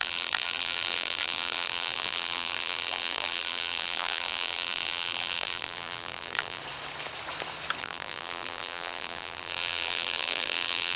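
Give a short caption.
Rain falling steadily with scattered drips.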